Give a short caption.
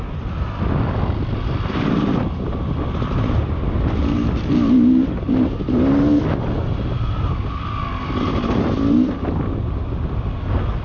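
Dirt bike engine pulling along a rough trail, its revs rising and falling in short bursts as the throttle is worked, over a steady rushing noise.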